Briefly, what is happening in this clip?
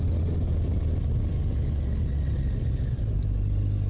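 Motorcycle engine running under way with heavy wind rush over the helmet-mounted microphone.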